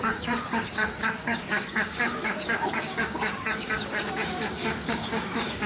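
Birds cheeping: a quick, continuous run of short, high peeps, each falling in pitch, about three or four a second.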